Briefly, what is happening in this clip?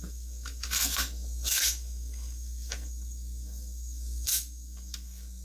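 Sharp metallic clicks and clacks, about a dozen at uneven intervals with a few quick doubles, from the parts of a Smith & Wesson M&P15 Sport II AR-15 rifle being fitted together: the charging handle and bolt carrier sliding home in the upper receiver and the upper closing onto the lower.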